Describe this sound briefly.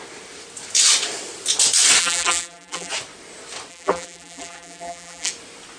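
Metal duct pipe clattering and scraping as a section is handled and pushed into place overhead.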